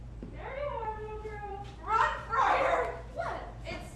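A young actor's voice: a long, high, drawn-out cry that falls slightly in pitch, then a louder, harsh shout about two seconds in.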